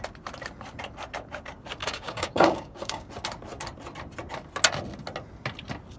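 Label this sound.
tin snips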